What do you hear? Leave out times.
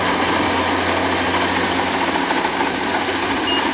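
Kubota combine harvester's diesel engine running steadily while working.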